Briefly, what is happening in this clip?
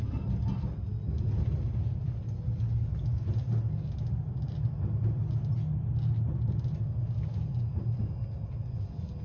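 71-932 "Nevsky" tram heard from inside, running along the track with a steady low rumble.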